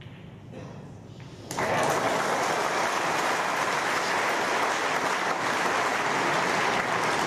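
Audience applauding, breaking out suddenly about one and a half seconds in and continuing steadily, beginning to fade near the end.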